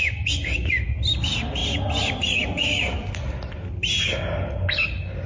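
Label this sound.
bulbul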